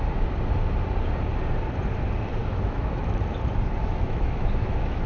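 Steady low rumble of city background noise, with a faint constant hum above it.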